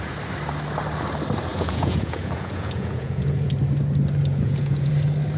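Car engine running steadily, with road and tyre noise inside the cabin while driving, and a few small ticks and knocks.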